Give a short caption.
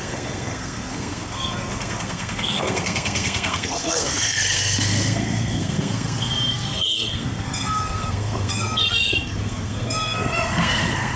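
Busy street traffic heard from a moving scooter.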